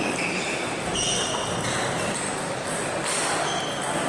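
Busy table tennis hall: ping-pong balls clicking on tables and bats at neighbouring matches over a steady, echoing hall noise, with a few short high squeaks.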